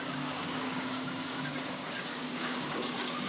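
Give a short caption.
King crab processing line running: a steady hum and hiss from the conveyor machinery.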